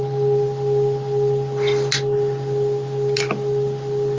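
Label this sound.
bell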